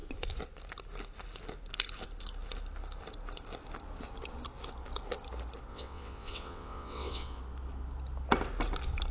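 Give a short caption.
A person biting and chewing lumps of edible clay (Ural clay soaked in blue Uzbek clay), with crisp crunches and crackles at irregular moments.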